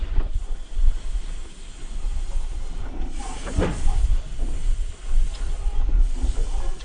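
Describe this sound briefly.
Steam traction engine hissing steadily as steam escapes.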